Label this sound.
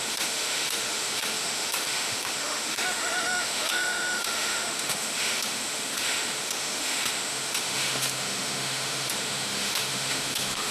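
chopping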